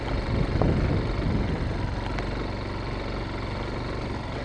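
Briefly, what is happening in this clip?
Motorcycle engine running at low revs as the bike rolls slowly over a rocky dirt track, with scattered clicks and knocks from loose stones under the tyres.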